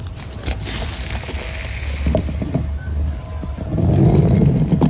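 Toy monster truck being handled and then pushed along a wooden ramp: a few sharp clicks, the sharpest about two seconds in, then a rubbery rolling rumble of its tyres on the wood from about three and a half seconds in.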